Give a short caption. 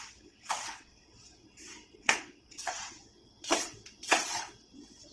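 Roasted urad and moong dal flour with hot ghee being mixed in a bowl: about ten soft scraping strokes at irregular intervals.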